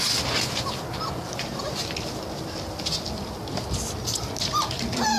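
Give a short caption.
Puppies moving about on a hard floor, with light scuffling and clicks.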